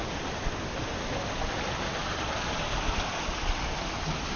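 Steady rush of falling and splashing water, an even hiss with no break.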